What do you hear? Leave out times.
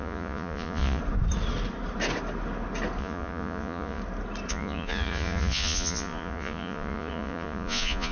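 Birds coming and going at a seed feeder, a northern cardinal leaving and a blue jay arriving: brief wing flutters and short knocks and rustles in the sunflower seeds, with a few faint high chirps, over a steady outdoor hiss.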